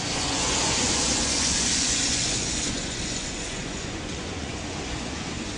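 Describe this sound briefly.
Steady outdoor traffic noise.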